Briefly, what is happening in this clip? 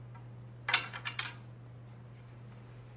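Billiard balls clacking.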